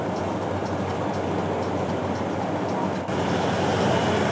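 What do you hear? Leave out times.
City street ambience.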